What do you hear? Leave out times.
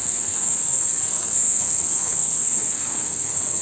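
Steady, high-pitched chirring chorus of meadow insects that never breaks.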